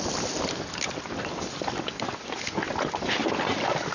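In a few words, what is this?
tapping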